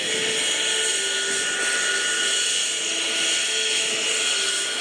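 Aero L-39 Albatros jet taxiing, its single turbofan engine giving a loud, steady high-pitched whine at taxi power.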